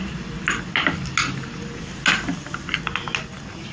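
Steel spoon clicking against a small white bowl while stirring cornflour mixed with water. The clicks are sharp and light, spaced irregularly, with a quick run of them about three seconds in.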